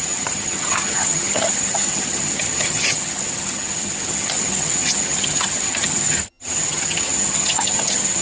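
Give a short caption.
A steady high-pitched chorus of insects.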